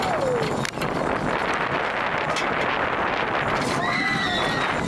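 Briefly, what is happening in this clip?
On-board roller coaster ride.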